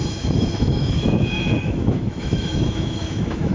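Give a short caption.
Passenger coaches of a steam-hauled train rolling through a curve, heard from a carriage window: a dense rumble of wheels on the track, with wheel flanges squealing on and off in high tones.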